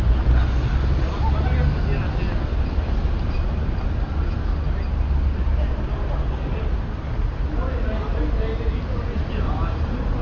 abends, schritte auf historischem kopfsteinpflaster, stimmen von altstadt besuchern, ein pkw
soundmap nrw: social ambiences/ listen to the people - in & outdoor nearfield recordings
altstadt, judengasse